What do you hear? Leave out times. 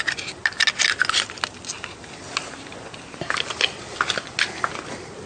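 Handling noise.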